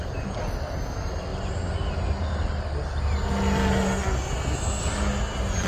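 Distant RC aerobatic plane's motor droning, its pitch wavering as it manoeuvres, over a low rumble of wind on the microphone. A single honk-like call sounds near the end.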